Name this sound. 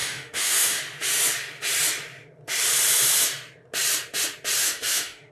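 steam iron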